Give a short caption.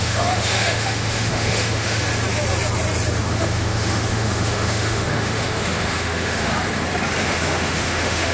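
Steady rushing noise with a low hum as hoses play on a burning fuel tanker, with people's voices in the background.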